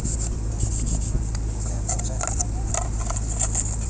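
Scattered scrapes and clicks as bare stranded earthing cables and an exothermic-welding mould are handled on gravelly ground, with two sharper clicks in the second half. A steady low rumble runs underneath.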